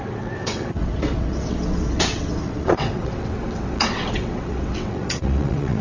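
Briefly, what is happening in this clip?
Kitchen work sounds.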